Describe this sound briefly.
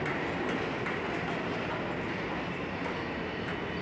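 New York City IRT subway train running through an underground station: a steady, loud rumble of steel wheels on the rails.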